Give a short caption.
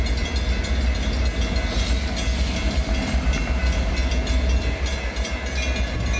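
EMD GP50 diesel locomotives working a freight train: heavy engine rumble with wheel noise.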